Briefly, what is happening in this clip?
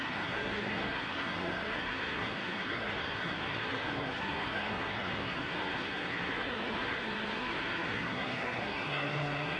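Onboard sound of a HobbyZone Super Cub RC plane in flight: its electric motor and propeller whine steadily under loud wind rush on the onboard camera's microphone.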